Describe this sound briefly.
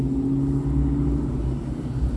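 Supercharged V8 of a 2003 Mustang SVT Cobra with long-tube headers, an X-pipe and a Bassani cat-back exhaust, running steadily with a low, even exhaust note as the car approaches.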